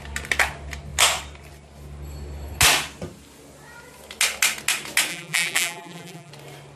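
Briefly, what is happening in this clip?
Plastic clicks and knocks from a toy AK-47 rifle as its magazine is fitted, with one louder knock.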